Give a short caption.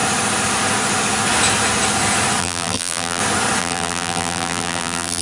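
Compressed air hissing in several short bursts.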